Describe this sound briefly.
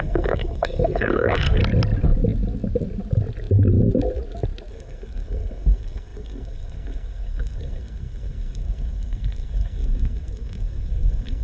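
Underwater audio heard through a camera housing: a steady low rumble of moving water with irregular muffled knocks and scrapes, several of them loud, from the diver handling a speared fish and speargun.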